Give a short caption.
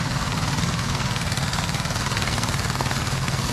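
Small engines of racing riding lawn mowers idling and running together, a steady low drone.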